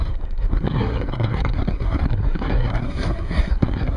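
Strong wind buffeting the microphone on a fast-sailing racing sailboat, with water rushing along the hull beneath it.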